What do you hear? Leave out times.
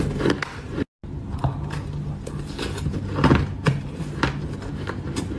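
Crunching and chewing of spoonfuls of shaved ice close to the microphone: a dense run of crackling crunches, with the spoon now and then scraping against a metal bowl.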